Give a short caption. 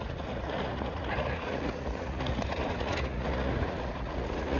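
Trek Slash mountain bike ridden at speed on a dirt trail: knobby tyres rolling over dirt and pine needles, wind buffeting the microphone, and scattered knocks and rattles from the bike over the bumps.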